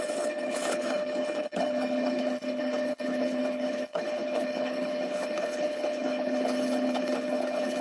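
Charcoal pencil scratching over drawing paper in short, uneven strokes, faint, under a steady electrical hum, with two sharper ticks about one and a half and three and a half seconds in.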